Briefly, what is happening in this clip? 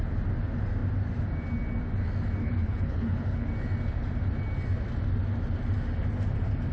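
Steady low rumble of engines and traffic across a city harbour.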